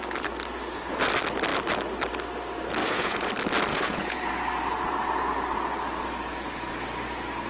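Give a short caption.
Vacuum cleaner running through its hose with a steady whine, while confetti and clumps of fluff are sucked up with a rapid, irregular clatter of pieces hitting the hose and nozzle.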